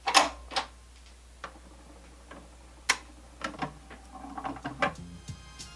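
Record turntable being started: the start lever clicks, the motor hums low, and a sharp click about three seconds in is followed by scattered crackle and pops from the Shure M44E cartridge's stylus tracking the vinyl.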